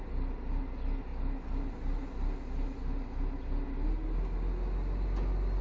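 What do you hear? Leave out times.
Diesel engine of a truck-mounted crane running under load as it hoists a backhoe loader.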